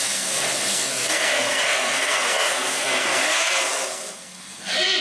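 A power tool running against the steel stud framing overhead. It is a steady, loud, hissing mechanical noise that swells and eases for about four seconds, dips, gives one short burst again about four and a half seconds in, then stops.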